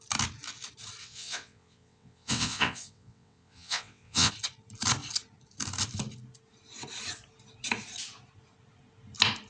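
Kitchen knife dicing a peeled onion on a wooden cutting board: irregular crisp cuts with the blade knocking on the board, roughly one every half-second to second.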